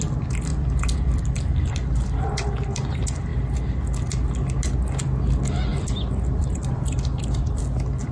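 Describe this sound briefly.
A tabby cat eating chicken pâté wet food from a dish, chewing steadily with many small sharp clicks.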